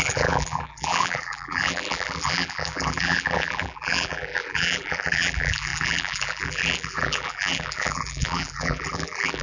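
French bulldog breathing noisily as it walks on a leash: short, irregular bursts, several a second.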